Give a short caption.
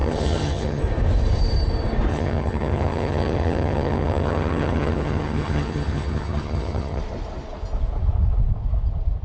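Freight train tank cars rolling past on steel rails: a steady, loud rumble of wheels on track.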